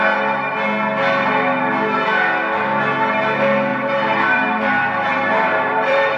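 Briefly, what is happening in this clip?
Five church bells of the Archabbey of St. Ottilien, tuned a°, c♯', e', f♯' and a', ringing together, their strokes overlapping continuously in an unbroken peal.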